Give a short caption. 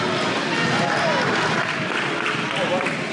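Basketball bouncing on a hardwood gym floor during play, a string of short bounces.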